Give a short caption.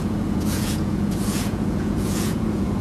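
Paintbrush bristles brushing paint onto a countertop in repeated short, faint strokes, touching up scratched spots in the paint. A steady low hum runs underneath.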